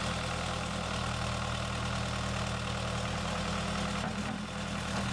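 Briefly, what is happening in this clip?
Four-cylinder diesel engine of a 1980 Case 580C backhoe running steadily at idle.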